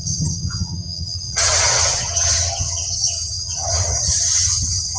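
Chorus of insects buzzing steadily at a high pitch, swelling suddenly about a second in and again near the end.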